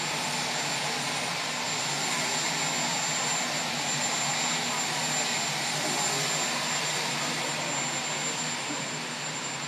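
Aircraft turbine engines running steadily, a constant even drone with a thin high whine over it.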